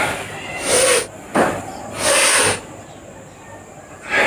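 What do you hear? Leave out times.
A man's forceful breathing during standing yoga stretches.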